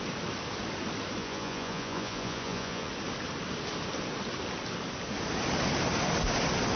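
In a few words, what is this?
creek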